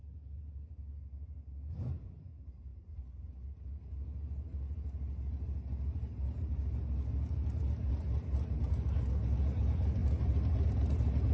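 Motor of a pickup truck converted into a pontoon boat, running with a low rumble that builds steadily louder for about ten seconds and then drops off near the end. A brief knock sounds about one and a half seconds in.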